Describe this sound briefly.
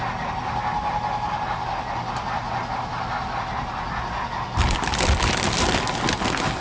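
Model trains running on a layout.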